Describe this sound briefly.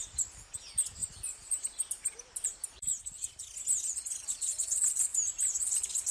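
Red-necked tanager (saíra-militar) singing: a continuous stream of rapid, very high-pitched notes.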